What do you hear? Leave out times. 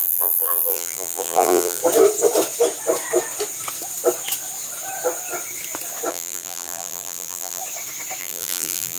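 Chickens clucking on and off.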